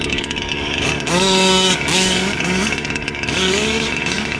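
Two-stroke petrol engine of a Losi 5ive-T 1/5-scale RC truck revved in short blips, each rising quickly in pitch and then holding. The longest rev comes about a second in, followed by several shorter ones.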